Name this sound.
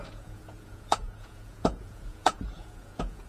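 handling noise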